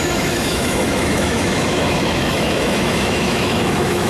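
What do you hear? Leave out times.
Freight cars of a mixed freight train rolling past close by: a steady, loud rumble of steel wheels on rail, with squealing wheels and clicking over the rail joints.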